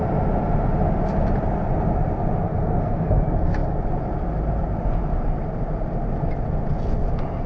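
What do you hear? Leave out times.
Interior cab sound of a Ford F-350's 6.0-litre Power Stroke V8 turbo diesel pickup driving along, with a steady engine drone mixed with road and tyre noise.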